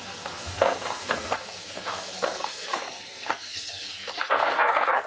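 Tap water running into a plastic tub of white beans as they are rinsed, with the beans and tub clattering and knocking in short irregular clicks; the water grows louder near the end.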